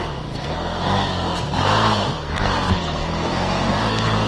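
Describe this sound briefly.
Enduro dirt bike engines running, the engine note wavering up and down as the throttle is worked.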